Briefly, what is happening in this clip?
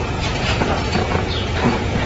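Puppies' claws clicking and scrabbling irregularly on a bare concrete floor as they tug and wrestle over a toy.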